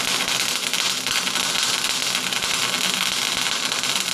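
Everlast 211SI MIG welder arc crackling and spattering steadily as a bead is run with solid wire under pure CO2 shielding gas. It runs at 18 volts and 324 inches per minute, settings the welder finds not the best, needing a little more voltage.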